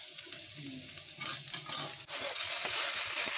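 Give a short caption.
Sliced onions and green chillies frying in oil in a black iron wok, stirred with a spatula that scrapes the pan a few times.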